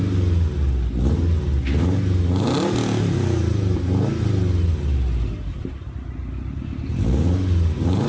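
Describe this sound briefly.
2008 Subaru Impreza WRX STi's turbocharged flat-four running through an Invidia downpipe and Magnaflow cat-back exhaust, revved up and down in repeated blips.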